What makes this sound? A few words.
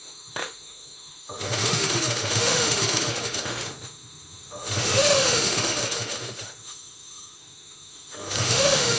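sewing machine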